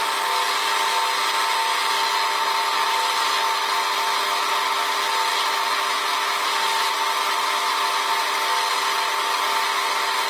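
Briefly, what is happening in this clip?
Drill press running steadily with a constant whine, its twist bit cutting into a steel flat bar.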